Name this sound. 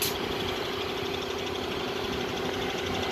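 excavator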